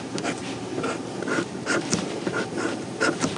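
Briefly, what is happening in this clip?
Black felt-tip marker scratching on paper in many short, quick strokes as lines are inked, over a steady low background hum.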